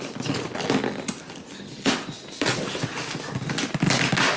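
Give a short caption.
Mail parcel being handled and opened: packaging crinkling and rustling, with irregular clicks and snaps.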